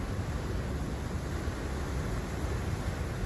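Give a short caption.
Steady rushing and low rumbling of a large ferry's churning wake foaming along its hull, mixed with wind on the microphone.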